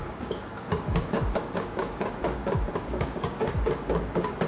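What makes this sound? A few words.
mixing bowl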